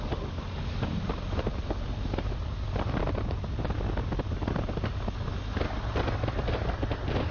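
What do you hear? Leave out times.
Wind buffeting the action camera's microphone, with a BMW R 1250 GS motorcycle's boxer-twin engine running steadily beneath it and its tyres crackling over loose gravel.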